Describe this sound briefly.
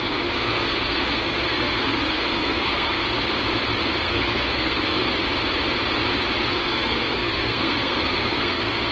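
Steady hiss and hum of a telephone conference-call line with nobody speaking, unchanging throughout; the recording has a sound-quality fault that leaves this noise on the line.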